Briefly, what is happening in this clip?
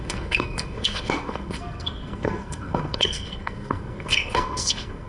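Tennis balls bounced and struck on hard courts: irregular sharp pops and taps, some with a short ringing ping.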